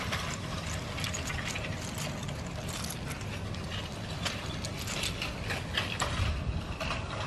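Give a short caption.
Motorised Lego trains running on plastic track: a steady mechanical rattle of gears and wheels with many small irregular clicks.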